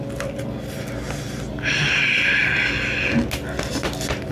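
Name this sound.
chip bag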